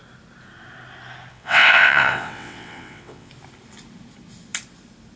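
A woman's heavy sigh: a faint breath in, then a loud breathy exhale about a second in that fades over about half a second. Short clicks at the start and near the end.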